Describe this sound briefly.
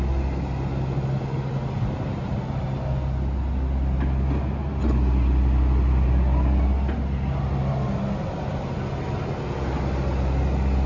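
The diesel engine of a 2002 JCB JS130 tracked excavator running, its low steady hum swelling and dipping as the hydraulics move the boom and bucket.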